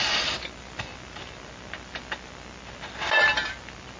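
Aerosol spray paint can hissing in a short burst that cuts off about half a second in, followed by a few light clicks and another short hissy burst near the end.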